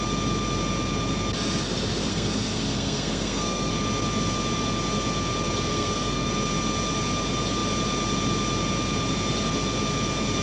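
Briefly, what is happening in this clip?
High-speed punched-card reader running.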